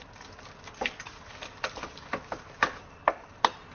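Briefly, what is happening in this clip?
Wooden spatula beating an egg into thick choux pastry dough in a stainless steel saucepan.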